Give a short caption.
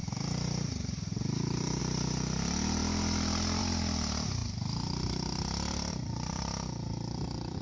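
Two-wheel-drive motorcycle's engine revving up and falling back again and again as it pulls under load through soft sand and mud. A steady high-pitched hiss runs under it throughout.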